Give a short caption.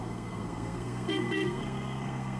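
SUV engine held at steady revs while towing.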